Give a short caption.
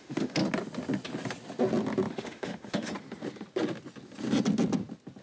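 Plastic rear cargo-sill trim of a Toyota Prado 150 being pried up by hand.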